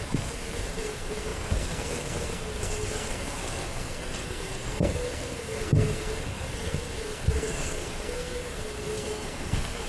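A spatula stirring ingredients in a stainless steel mixing bowl, knocking against the metal now and then. Two sharp knocks about five and six seconds in are the loudest.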